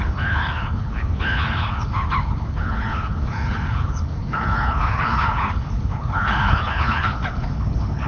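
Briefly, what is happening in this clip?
A flock of waterfowl calling in many overlapping short calls over a steady low rumble.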